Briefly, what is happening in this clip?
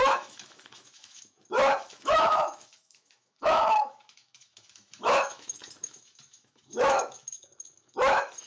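Beagles barking repeatedly and loudly at a Cabbage Patch doll on the floor.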